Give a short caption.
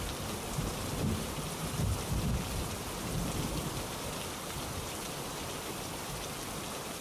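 Steady heavy rain falling on a tin roof.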